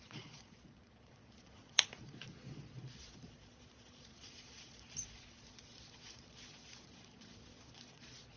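Black disposable gloves rustling as they are pulled on, then soft rustling of gloved hands working through hair. One sharp snap about two seconds in is the loudest sound.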